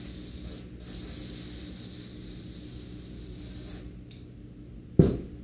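Aerosol spray adhesive hissing from a can in two long bursts, with a brief break about half a second in, stopping about three and a half seconds in. Near the end comes a single sharp knock as the can is set down on the table.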